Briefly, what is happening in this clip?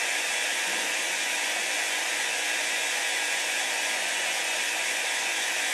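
Small corded handheld craft heat tool running steadily, a constant blowing whir with a faint steady hum, aimed at a chalk-paste transfer to dry the paste.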